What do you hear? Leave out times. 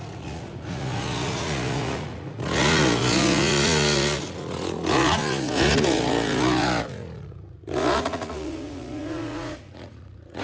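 Hillclimb dirt bike engine revving hard under full throttle up a steep sand hill, its pitch surging up and down again and again as the rear wheel spins and grips.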